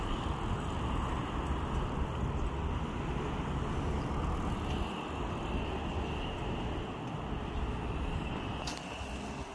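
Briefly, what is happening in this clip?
Steady road traffic on a busy multi-lane avenue: a continuous rumble of passing cars, motorcycles and buses that swells and eases as vehicles go by.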